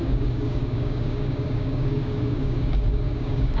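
Steady low rumble of background room noise.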